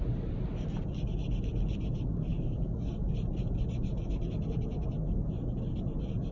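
Small paintbrush stroking acrylic paint onto paper: soft, quick, scratchy brush strokes that start about a second in and keep going, over a low steady hum.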